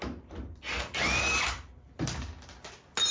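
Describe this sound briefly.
Taking off a rear lower suspension link.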